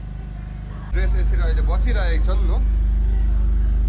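Voices over a steady low rumble of a vehicle running, which becomes abruptly much louder and deeper about a second in.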